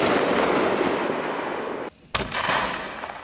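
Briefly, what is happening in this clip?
60 g artillery shells from a Pro Ox 24-shot kit firing and bursting in the air.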